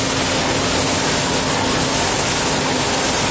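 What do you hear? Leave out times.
Doosan Puma 240C CNC lathe running under power: a steady hiss with a low hum and a faint higher tone over it.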